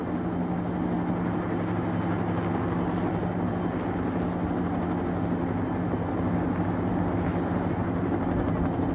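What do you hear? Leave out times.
Firefighting helicopter hovering low over a river, its rotor and engine running loud and steady while it dips a water bucket on a long line to fill it.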